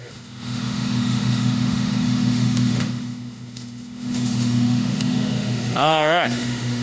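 A grill lighter clicks twice, then a steady low engine-like drone sets in, dipping briefly around three and a half seconds in before returning.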